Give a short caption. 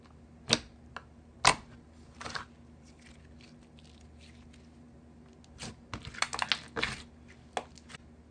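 Thick pink slime poked and squeezed by fingers, giving irregular sharp pops and clicks.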